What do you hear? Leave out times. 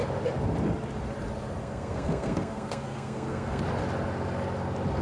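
Fishing boat's engine running steadily, a low even hum with a few faint knocks.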